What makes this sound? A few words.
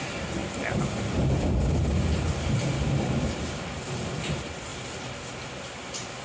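thunder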